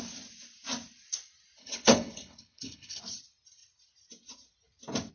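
Steel suspension parts being handled and fitted: a series of short, separate knocks and clunks, the loudest about two seconds in.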